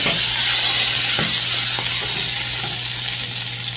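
Hot oil poured over a yogurt-tahini chickpea fatteh, sizzling and crackling as it hits the topping, with a few sharp pops; the sizzle slowly dies down.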